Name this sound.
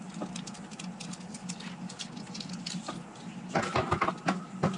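plastic parts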